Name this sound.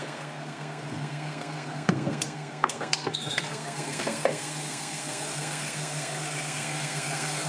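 water tap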